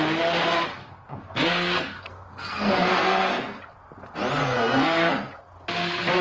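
Hand-held immersion blender mixing a bowl of liquid soap mixture, run in short pulses: it is switched on and off about five times. Its motor pitch wavers up and down as it churns.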